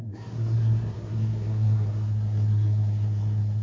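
A steady low hum with a few faint overtones, growing slightly louder about a second in.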